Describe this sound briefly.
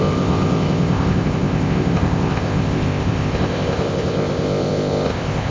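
Triumph Speed Twin 900's parallel-twin engine running on the move, its pitch climbing several times as the bike accelerates and dropping back between climbs.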